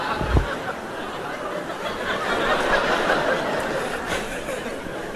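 Theatre audience laughing, loudest at the start and dying down, with a man chuckling quietly.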